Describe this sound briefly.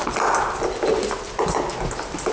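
Yorkshire terrier puppies yipping and barking while playing: a string of short, sharp calls.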